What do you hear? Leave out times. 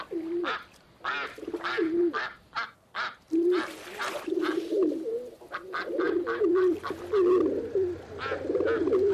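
Pigeons cooing in repeated low, warbling phrases, with short sharp chirps of small birds over them.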